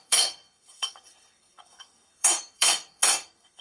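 Hammer driving a pin in an aluminum push mower flywheel with a punch: five sharp, ringing metal-on-metal blows, two at the start and three in quick succession near the end, with a few light taps between.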